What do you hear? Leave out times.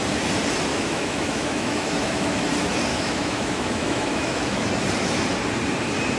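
Steady mechanical noise of a running Tetra Pak carton packaging line, its conveyors carrying milk cartons, with a faint thin whine that comes and goes.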